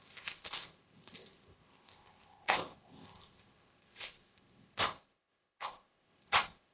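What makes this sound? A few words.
slime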